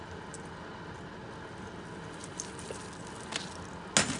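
Jewelry being picked through by hand: a few faint clicks, then one sharp clack near the end as pieces knock together.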